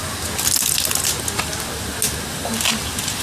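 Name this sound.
bird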